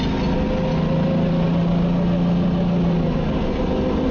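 Detroit Diesel 6V92TA two-stroke V6 diesel of a 1990 MCI Classic bus running, heard from inside the passenger cabin as a steady low drone. The engine's hum holds an even pitch and eases about three seconds in, with a brief hiss near the start.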